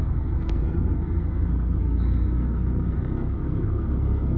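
Steady low rumble of a car's engine and road noise, heard from inside the car's cabin.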